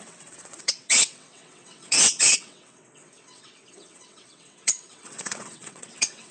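Lovebirds flapping their wings as they flutter about the cage: a few short whooshes, the loudest a pair about two seconds in, and a sharp tap about four and a half seconds in.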